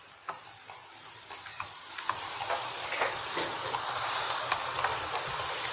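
H0-scale model train, a BR 218 diesel locomotive model with double-deck coaches, rolling on the track: its wheels click over the rail joints, first a few scattered clicks, then a rising rolling rattle with faster clicks from about two seconds in as the train comes close.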